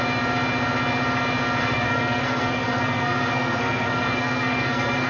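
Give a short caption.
EMD F40PH diesel-electric locomotive standing at the platform with its engine running at a steady speed, giving a constant throb with a steady whine on top.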